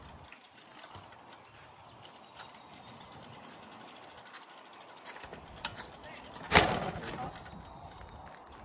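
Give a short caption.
Wind rumbling on the microphone of a camera carried on a moving bicycle, with small rattles of the bike.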